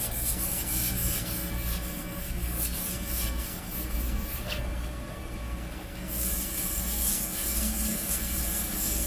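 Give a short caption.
Folded paper towel wet with isopropyl alcohol rubbing back and forth over a machined aluminium bed plate in quick repeated strokes, scrubbing grime off the surface.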